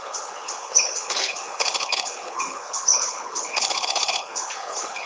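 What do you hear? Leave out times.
Forest ambience of bird calls.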